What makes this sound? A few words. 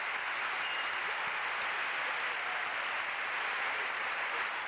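applause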